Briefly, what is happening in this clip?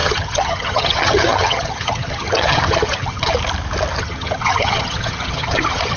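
Small waves lapping and trickling at a rocky sea-dike shore, with faint scattered taps.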